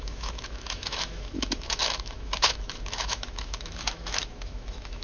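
Plastic clicking of a V-Cube 7x7x7 puzzle cube's layers being turned by hand, many short clicks at uneven spacing.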